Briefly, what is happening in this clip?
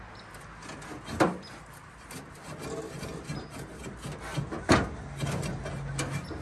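Cylinder head of a 1935 International C-30 truck engine being rocked back and forth on its rusty block, metal grating and scraping, with three sharp clunks.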